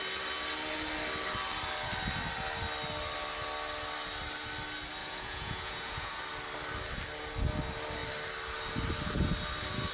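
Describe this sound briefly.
Motor and rotor of a model Apache helicopter spinning up.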